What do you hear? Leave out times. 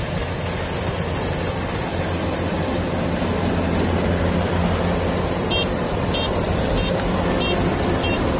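Kubota DC-93 rice combine harvester's diesel engine running steadily while it cuts, growing louder as the machine comes close.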